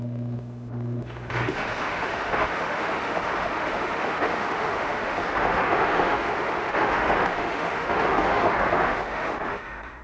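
Audience applauding, breaking in about one and a half seconds in over the accompaniment's last held chord and keeping up until it fades out near the end.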